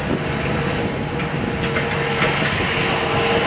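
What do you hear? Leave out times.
Bobcat S300 Turbo skid steer's turbo diesel engine running while its hydraulic breaker attachment hammers concrete in rapid, continuous blows.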